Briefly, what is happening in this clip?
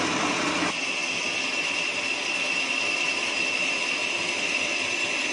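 Band sawmill sawing through teak, a steady mechanical sawing noise.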